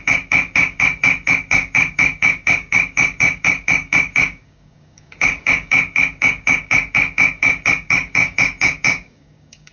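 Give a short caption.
Chasing hammer tapping a steel chasing tool on 0.6 mm copper sheet set in chaser's pitch.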